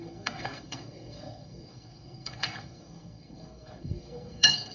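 A metal spoon clinking and scraping in a small aluminium frying pan of leftover oil. There are a few separate strokes, and a sharper, louder clink near the end.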